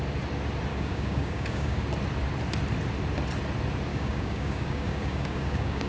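Steady low rumble of background noise in a large indoor sports hall, with a few faint sharp clicks.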